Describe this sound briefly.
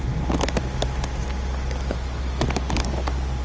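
Small boat's engine running steadily underway, a loud low drone.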